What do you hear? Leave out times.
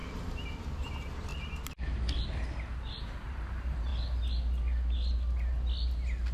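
Birds chirping in short, repeated calls over a steady low rumble.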